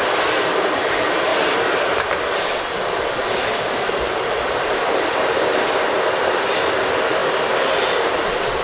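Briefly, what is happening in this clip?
Steady rushing roar of a commercial kitchen's ventilation.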